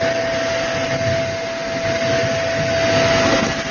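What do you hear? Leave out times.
Small corded stick vacuum cleaner running with a steady high motor whine over a rushing hiss of air as its nozzle is pushed over wood shavings on a hardwood floor.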